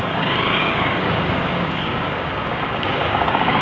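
Motorcycle engine running at low speed in stop-and-go traffic, under the steady hum of the cars and motorbikes around it.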